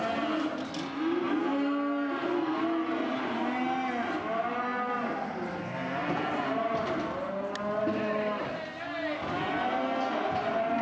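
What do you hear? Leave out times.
A crowd of calves bawling inside a livestock truck during loading: many overlapping calls, each rising and falling in pitch, without pause.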